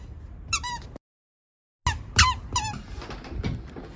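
A toddler's squeaky sandals squeaking with each step: short, high chirps about two or three a second, broken by a second of dead silence near the middle.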